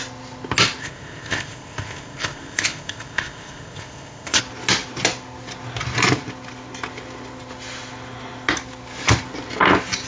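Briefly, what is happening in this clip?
Plastic retaining clips and the circuit board clicking and knocking against the plastic case of a Fluke 12 multimeter as the board is prised free with a small screwdriver. Scattered sharp clicks and taps come at irregular intervals, some louder than others.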